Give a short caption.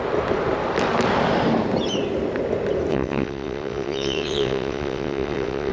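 Steady rolling noise of a bicycle ridden on an asphalt street.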